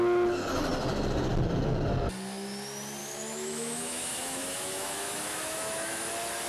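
Turbocharged 20B three-rotor rotary engine in an FD RX7, run hard on a chassis dyno. About two and a half seconds in, the sound changes abruptly to another pull: the revs climb steadily, and a high whine rises and then holds steady.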